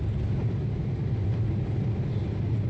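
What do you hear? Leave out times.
Boeing 747-8I's turbofan engines at takeoff thrust, heard inside the cabin as a loud, steady low rumble while the jet lifts off and climbs out.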